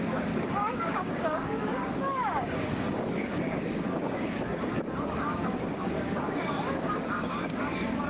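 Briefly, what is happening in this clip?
Boat engine running steadily under way: a continuous low drone with a rushing noise over it, and voices faintly in the background.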